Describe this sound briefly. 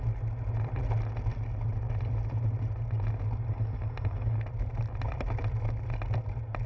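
A bicycle rolling over brick pavers and concrete sidewalk, its road vibration carried into a handlebar-mounted GoPro Hero 4: a steady low rumble with frequent sharp knocks and rattles from bumps and seams.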